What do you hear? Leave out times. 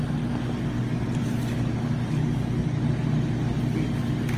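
Steady low machine hum with a faint rumble beneath it.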